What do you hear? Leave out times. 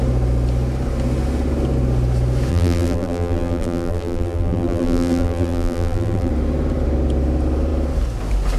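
Car reversing: its engine runs at low revs under light throttle, the pitch rising and falling a few times as it moves.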